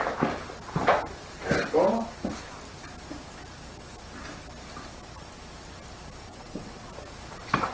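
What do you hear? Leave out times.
Scattered knocks and clatters of tools and parts being handled on a workbench, a few short sharp ones at a time with quiet gaps between, heard in a small room.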